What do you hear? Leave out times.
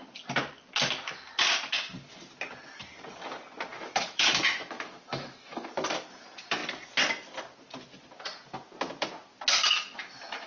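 Irregular clattering and knocking of hard plastic: a child rummaging among toys inside a plastic toy chest, with toys and the lid banging against its walls.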